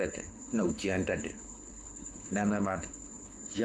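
A man speaking Burmese in short phrases with pauses between them, over a steady high-pitched insect trill, typical of a cricket, that never stops.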